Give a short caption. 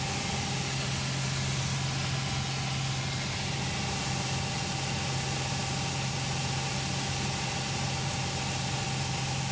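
Piper Saratoga's six-cylinder Lycoming piston engine and propeller droning steadily in flight, heard from inside the cabin over the rush of airflow.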